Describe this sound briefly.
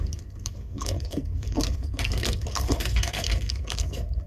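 Kitchen utensils being handled: scattered light metallic clinks and rattles with some rustling.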